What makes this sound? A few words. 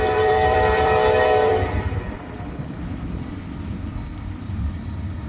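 train horn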